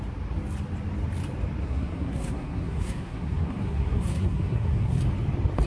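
Steady low mechanical hum with a few faint, short high ticks scattered through it.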